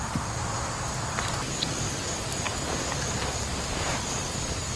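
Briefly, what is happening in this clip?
Insects trilling steadily on one high note, over a wood campfire burning with occasional small crackling pops.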